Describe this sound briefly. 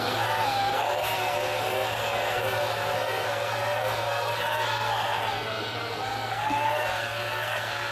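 Vacuum cleaner running steadily, its hose feeding a dog grooming brush that is being drawn through a dog's coat: a constant motor hum with a whine that wavers slightly in pitch as the brush moves.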